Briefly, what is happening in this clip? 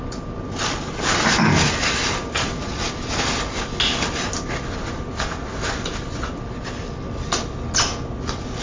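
Close-miked mouth sounds of a person chewing a mouthful of burger: a dense run of wet smacks and clicks with two short hums.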